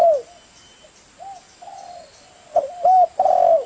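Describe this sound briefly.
Spotted dove (tekukur) cooing.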